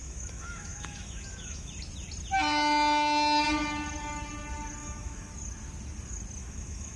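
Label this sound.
train horn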